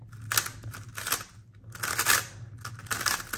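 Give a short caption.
Plastic layers of a Super RS3M V2 3x3 speedcube clicking and clacking as they are turned quickly by hand, in irregular flurries with brief pauses.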